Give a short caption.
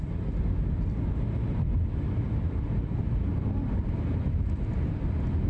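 Car driving at a steady speed: a steady low rumble of road and engine noise heard from inside the car.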